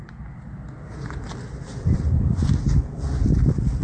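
Low, irregular rumbling and knocking on a phone microphone, starting about halfway in: wind buffeting and handling noise while riding an e-bike.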